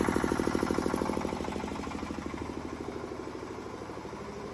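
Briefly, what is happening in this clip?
Handle-start, air-cooled 10 kVA diesel generator set running steadily just after being hand-cranked, with a fast, even engine beat.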